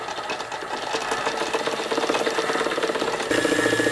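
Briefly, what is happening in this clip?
Model live-steam engines running. First a small horizontal mill engine belt-driving a little generator makes a fast, even clatter.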